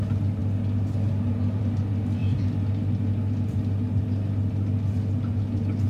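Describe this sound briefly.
A steady low hum, with faint rustling of steamed barley couscous grains being rubbed and tossed by gloved hands in a clay dish.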